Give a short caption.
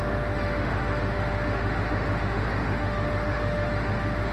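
Train running away along the station line: a steady rumbling noise with a steady tone running through it.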